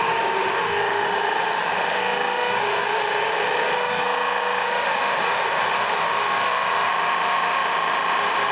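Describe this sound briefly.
Geryon countertop vacuum sealer's pump motor running through a vacuum-seal cycle.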